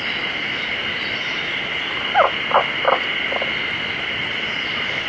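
Forest pond wildlife: a steady high-pitched animal chorus, with a run of three quick falling calls and a fainter fourth about two and a half seconds in.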